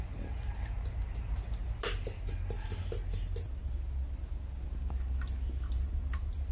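Small clicks and taps of food and utensils being handled on a steel plate and a stone grinding slab: one sharp knock about two seconds in, then a quick run of lighter clicks, and a few faint taps near the end, over a low steady rumble.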